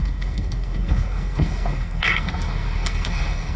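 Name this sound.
screwdriver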